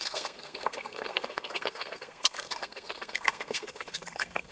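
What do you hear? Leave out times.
Close-miked eating sounds of a person eating rice and curry by hand: wet chewing and lip smacking mixed with the squish of fingers working the saucy rice, a dense run of small clicks and smacks that keeps going.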